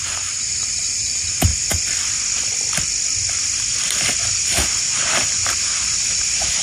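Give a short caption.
A steady, high-pitched chorus of insects, with scattered soft rustles and snaps of leafy plants being handled and pulled.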